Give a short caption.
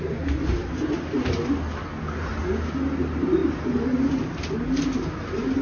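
Racing pigeons cooing, several low, rolling coos one after another.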